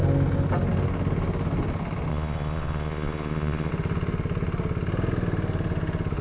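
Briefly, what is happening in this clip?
Motorcycle engine running steadily at an even pace.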